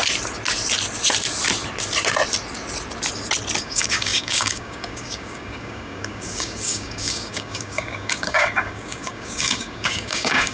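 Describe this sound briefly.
Trading cards being flipped and slid against one another by hand: faint, irregular swishes and light clicks of card on card.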